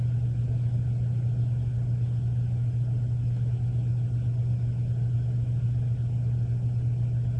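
A steady low hum with a faint hiss, unchanging throughout.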